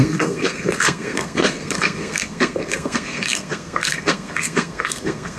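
A person chewing a dry, bland MRE cracker: many faint, irregular crisp crunches.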